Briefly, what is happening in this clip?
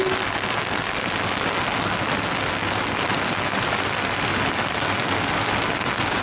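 Steady rain falling and pattering on surfaces, an even hiss throughout.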